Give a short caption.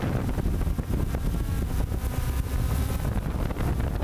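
Multicopter's electric motors and propellers whining, several tones whose pitch shifts up and down, under heavy wind noise on the microphone.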